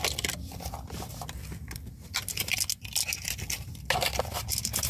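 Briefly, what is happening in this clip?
Plastic candy wrappers and packaging being handled: irregular crinkling, rustling and crackling.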